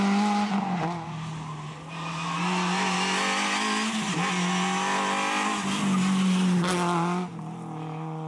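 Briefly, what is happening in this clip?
Renault Clio rally car's engine revving hard through the gears, its pitch climbing and dropping again and again as it accelerates and lifts off for corners.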